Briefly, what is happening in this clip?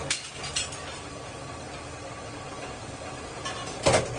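Motor-driven metal-working machine running with a steady hum while sheet-iron strips are fed through its rollers, with repeated sharp metallic clanks and knocks at irregular intervals.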